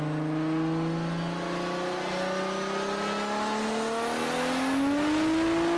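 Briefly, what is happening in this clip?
Turbocharged Toyota 2JZ inline-six running a full-throttle pull on a chassis dyno, its pitch climbing steadily through the rev range. A faint high whine climbs along with it.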